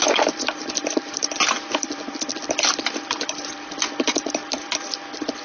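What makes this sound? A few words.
glass bowl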